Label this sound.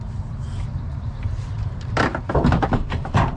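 power tool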